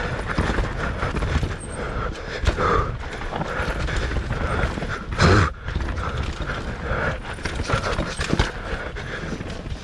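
Mountain bike being ridden fast down a rough, technical dirt trail: tyres on dirt with the frame and chain rattling and knocking over bumps, and one louder hit about five and a half seconds in.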